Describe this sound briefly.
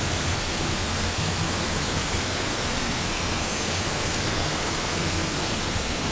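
Steady, even hiss of room tone and recording noise, with a faint low hum and no distinct events.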